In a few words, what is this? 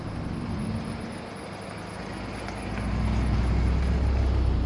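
car engine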